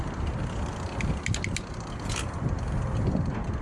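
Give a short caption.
Bicycle riding on a paved trail, heard from a chest-mounted action camera: a steady low rumble of wind and tyre noise.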